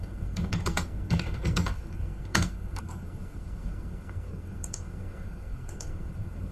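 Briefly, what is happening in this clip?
Typing on a computer keyboard.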